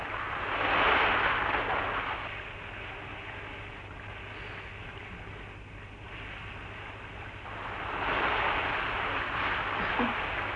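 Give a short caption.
Sea waves breaking on the shore.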